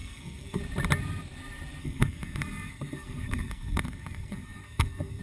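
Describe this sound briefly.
Wind buffeting the microphone of a kite-borne camera as it climbs: an uneven low rumble with a hiss, broken by irregular sharp clicks and knocks.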